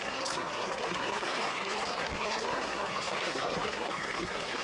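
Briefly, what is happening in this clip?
River water running and lapping along a muddy riverbank in a steady rush.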